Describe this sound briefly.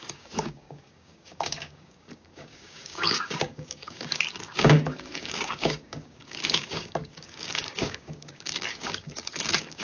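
Hands squeezing and kneading soft slime in a glass bowl.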